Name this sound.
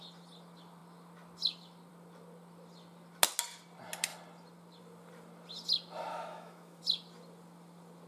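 air pistol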